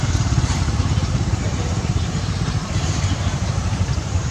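A small engine idling steadily off-camera, a continuous low rumble.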